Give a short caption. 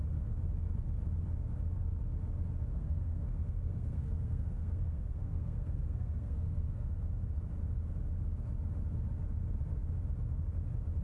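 Steady low rumble of the Tarumizu car ferry's engines, heard on deck while under way.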